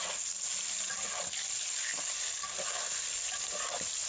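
Whole bitter gourds sizzling in hot oil in a kadai while a steel spatula turns them, with a few short scrapes of the spatula against the pan.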